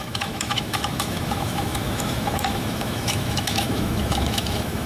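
Light, irregular clicks and ticks of small metal and plastic parts being handled as the steering wheel's start button and its retaining nut are worked loose by hand.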